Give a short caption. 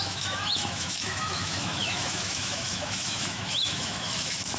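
Lemongrass leaves rustling and dry stalks crackling as a hand parts the clump, with scattered sharp clicks. Short high chirps from birds sound a few times in the background.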